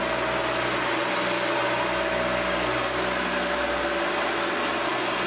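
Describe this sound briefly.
U-Sand four-disc floor sander running steadily as its 80-grit discs sand a wood floor, with the steady hum of its dust-extraction vacuum.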